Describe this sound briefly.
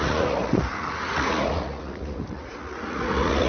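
Cars passing at speed on an expressway, about four going by one after another, each a rising and fading rush of tyre and engine noise.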